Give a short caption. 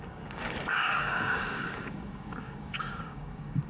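A drink sipped through a straw from a paper fountain-drink cup.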